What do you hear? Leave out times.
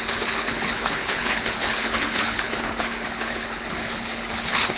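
Concrete pump truck running steadily while pushing concrete through the boom's end hose into a foundation footing trench.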